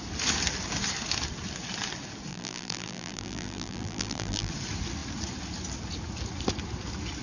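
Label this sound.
water splashing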